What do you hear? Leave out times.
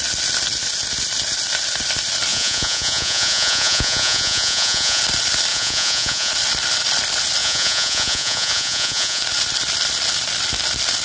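Baby corn sizzling in a little oil in an aluminium pot: a steady frying hiss.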